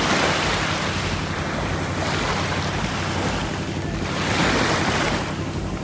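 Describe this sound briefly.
Small waves washing up on a sandy beach.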